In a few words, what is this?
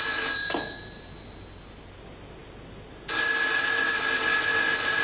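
telephone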